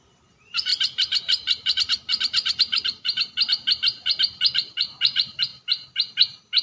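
Caged decoy merbah lekir bulbul singing a long chattering run of sharp, rapid notes, about five a second, that slows near the end.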